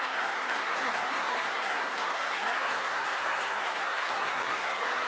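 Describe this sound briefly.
Audience applauding steadily, with a few voices calling out above it.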